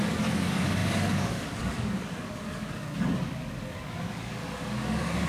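Garbage truck engine running as the truck drives along the street, a low rumble that swells about half a second in and again near the end.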